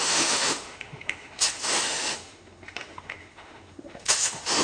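A man slurping instant noodles: a long slurp at the start, another about one and a half seconds in, and two short ones near the end, with quieter chewing and small clicks between.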